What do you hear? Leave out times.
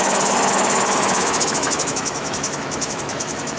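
A 2001 Chevrolet 1-ton box truck's 5.7L V8 gasoline engine and tyres pulling away, the sound fading as it goes. Insects chirp in a fast, even pulse throughout.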